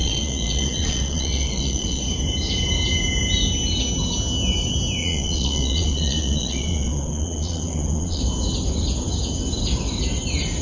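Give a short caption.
Rainforest insects buzzing in steady high tones, with birds chirping short, falling notes over and over above them and a low rumble underneath.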